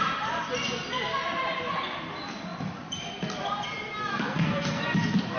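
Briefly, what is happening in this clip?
Floorball game sounds in a large sports hall: players' shoes squeaking on the court floor, sticks clicking against the plastic ball, and players' voices calling out over the play.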